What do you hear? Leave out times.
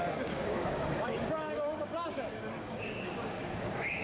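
Overlapping shouted voices of coaches and spectators in a busy competition hall, no single voice clear.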